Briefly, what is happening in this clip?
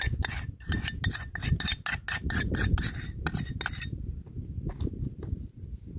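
A metal spoon clinking and scraping against a ceramic bowl as thick red pepper paste is scooped out and dabbed onto raw turkey pieces.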